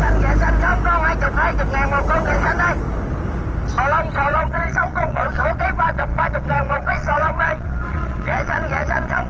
Speech > Solo speech
Man sell clam and crab say 'Sò lông, sò lông, ký bự 30 ngàn một ký, sò lông đây. Ghẹ xanh, ghẹ xanh, sống, con 20 ngàn, 20 ngàn một con, ghẹ xanh đây'. 2025.12.16 16:54